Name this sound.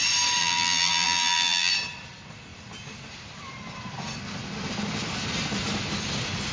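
train wheels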